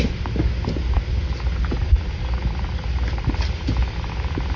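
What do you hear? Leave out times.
Water running down a reconnected kitchen sink drain pipe, with faint scattered taps and rattles like small rocks rolling along inside the pipe.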